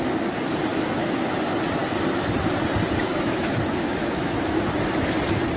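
Muddy floodwater from an overflowing stream rushing over flooded ground: a steady, unbroken rush of water.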